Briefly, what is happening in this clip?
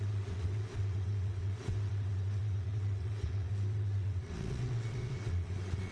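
Glassblowing bench torch running steadily.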